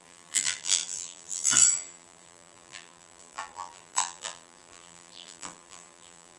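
A metal spoon clinking and scraping against a dish while food is scooped out: a few sharp clatters in the first two seconds, then lighter scattered taps.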